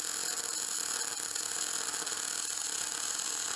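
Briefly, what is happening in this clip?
MIG welder arc crackling steadily as a flange is seam welded onto a steel pipe.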